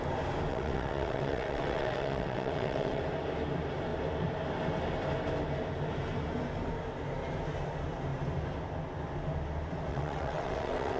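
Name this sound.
train carriage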